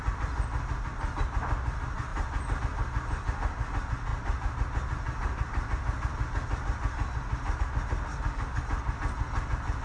Sound effects > Other mechanisms, engines, machines
Động Cơ Nhỏ Cho Cưa Cây - Small Engine
Small engine for cut wood. Record use iPhone 7 Plus smart phone 2025.12.30 14:46
engine, machine, beat, motor